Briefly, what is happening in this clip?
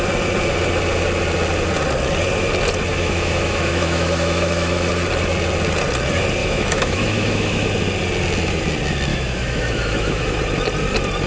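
Kawasaki Z900RS inline-four engine running through its stock exhaust while the bike is ridden at low speed.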